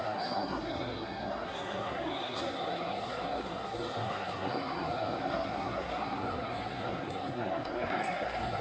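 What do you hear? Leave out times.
Basketball bouncing on a hardwood gym floor during play, mixed with players' and spectators' voices calling out across the gym.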